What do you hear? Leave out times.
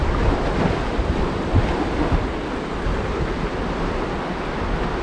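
Sea surf washing and breaking over rocks at the shoreline, with wind gusting on the microphone.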